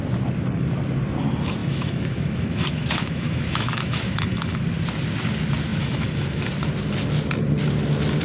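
A steady low motor hum, with a few light clicks and knocks between about two and three seconds in.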